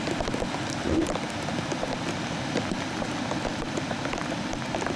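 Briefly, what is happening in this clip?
Steady rain falling, with many close drops ticking irregularly over an even rushing noise.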